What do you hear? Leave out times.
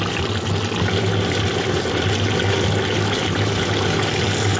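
Chicken drumsticks simmering in their juices in a steel pot, the liquid bubbling and crackling steadily over a low hum.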